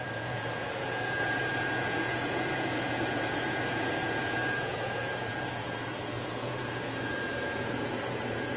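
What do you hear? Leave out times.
1937 Electrolux Model 30 canister vacuum cleaner running steadily, a rushing motor noise with a thin high whine and a low hum.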